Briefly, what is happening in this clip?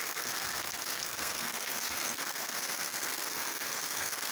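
Heavy rain falling steadily, an even hiss of drops on the ground and foliage.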